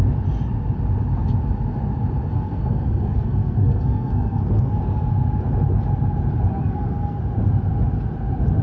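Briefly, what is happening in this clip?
E7/W7-series Hokuriku Shinkansen train running at speed: a steady low rumble, with a faint whine that falls slowly in pitch as the train slows on its approach to a station.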